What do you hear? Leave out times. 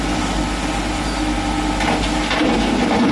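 Hitachi Zaxis 210F excavator's diesel engine running steadily as the machine digs and swings.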